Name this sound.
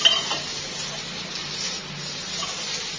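blender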